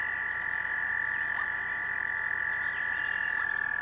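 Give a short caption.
A chorus of frogs or toads trilling steadily: several long, overlapping trills at slightly different pitches.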